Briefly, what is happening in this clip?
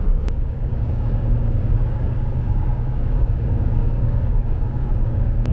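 Steady low rumble of road and engine noise inside an express coach's passenger cabin at highway speed.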